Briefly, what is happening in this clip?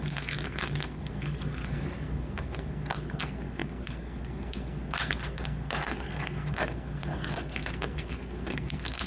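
A Magic.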